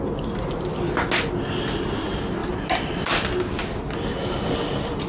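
A few sharp clicks and taps of a soldering iron and small metal parts against a wooden table, the loudest two about a second and about three seconds in. A low steady rumble of wind runs beneath.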